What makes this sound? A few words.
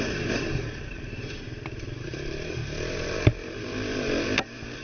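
dirt bike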